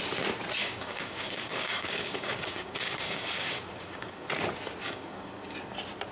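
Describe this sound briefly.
A clear plastic sleeve crinkling and rustling as a paper banknote is handled and slid out of it, with many sharp crackles.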